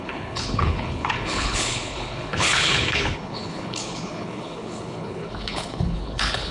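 Wardrobe sliding door and drawer being pulled open by hand: short scrapes, then a louder sliding scrape along the track a little under three seconds in, and two sharp knocks near the end.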